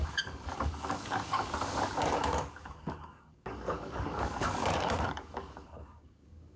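Large plastic Lightning McQueen toy car rolling on a hard floor, its wheels making a steady rumbling noise with light clicks, in two stretches; the second starts abruptly about three and a half seconds in and fades out near the end.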